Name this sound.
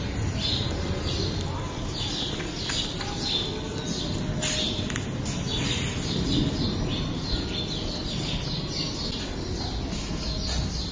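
bird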